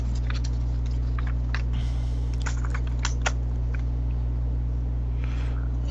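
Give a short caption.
Steady low electrical hum, with scattered light clicks and rustles from logbook pages being handled and turned, heard over a video call.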